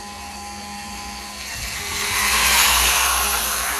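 Pumped rainwater pouring from a garden hose into a plastic barrel, a steady rushing splash that swells louder a little past halfway through.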